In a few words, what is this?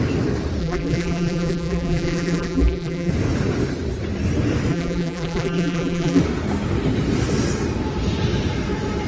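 freight train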